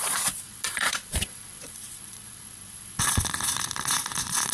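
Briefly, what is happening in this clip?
Vinyl 7-inch single on a turntable between tracks.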